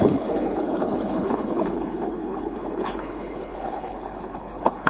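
Skateboard wheels rolling on asphalt, a steady rumbling that slowly fades, with a few sharp clicks near the end.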